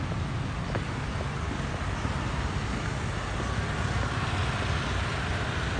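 Steady road-traffic noise: a low, even rumble with a hiss above it and no single vehicle standing out.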